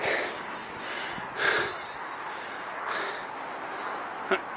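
Heavy breathing close to the microphone, a breath about every second and a half, from someone out of breath from the climb.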